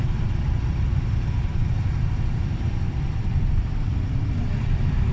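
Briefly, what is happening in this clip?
Scania OmniCity city bus heard from inside the cabin while driving: a loud, low diesel engine drone that steps up and down in pitch several times as the bus pulls and shifts.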